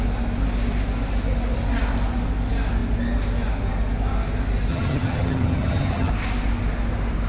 In the fishing port, The weather is very hot
6 September 2014, 15:20